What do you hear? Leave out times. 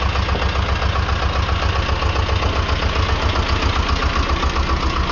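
Tomo Vinković TV 731 tractor engine running steadily with a fast, even beat.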